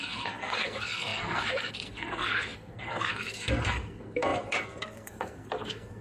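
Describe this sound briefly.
Fried eggplant cubes being scraped out of a perforated metal colander into a pot of tomato sauce.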